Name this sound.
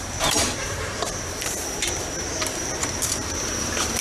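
handling noise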